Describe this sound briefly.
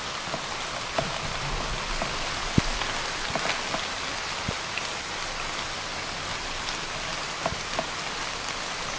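Steady light rain falling on rainforest foliage, with scattered drops ticking close by.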